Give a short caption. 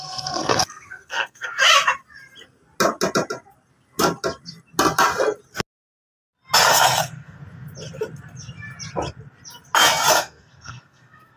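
Domestic hen clucking in short, separate bursts.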